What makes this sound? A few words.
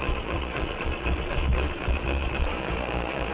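motorcycle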